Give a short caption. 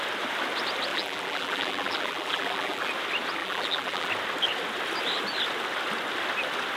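Rocky stream flowing steadily, an even rush of water over stones, with faint short high chirps here and there.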